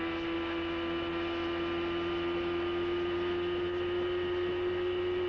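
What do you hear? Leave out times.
Tow boat's engine running steadily at skiing speed.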